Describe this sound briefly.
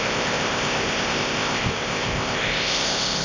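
Waterfall: a steady, loud rush of water falling onto rock.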